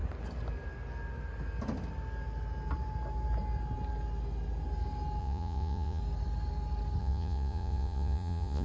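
Flatbed pickup truck's engine running at idle: a steady low rumble with a faint high whine over it.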